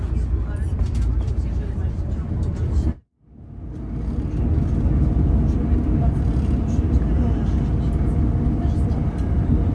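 Cabin noise inside a Class 220 Voyager diesel-electric train running at speed: a steady low rumble from the underfloor engine and the wheels on the track. About three seconds in the sound cuts out abruptly and then fades back in over a second or so.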